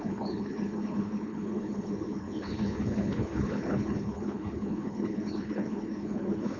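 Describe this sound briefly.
Insects trilling steadily on one high pitch over a low steady hum.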